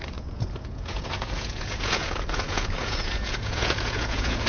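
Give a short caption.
Plastic mailer bag crinkling and rustling as it is torn open by hand and a plastic packet of soft lures is pulled out. There are several sharp crackles.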